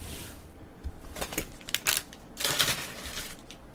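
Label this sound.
room tone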